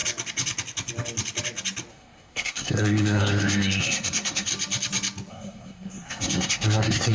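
Coin scraping the silver latex coating off a scratch-off lottery ticket: rapid rasping strokes in spells, pausing twice briefly. A man's low voice hums twice over it, about three seconds in and again near seven seconds.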